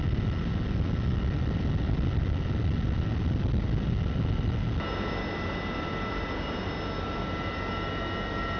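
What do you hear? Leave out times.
Cockpit noise of a CH-53E Super Stallion heavy helicopter in flight: a steady drone of turbines and rotors with a high, constant gearbox whine on top. The low rumble jumps louder and drops away abruptly a few times.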